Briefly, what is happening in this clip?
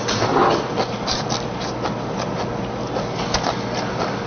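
Close-up eating sounds of a person taking a bite of raw icefish fry wrapped in lettuce.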